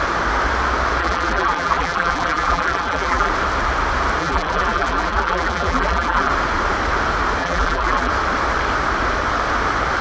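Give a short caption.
Steady rush of river water running over shallow rapids, with a low rumble underneath and a few faint clicks.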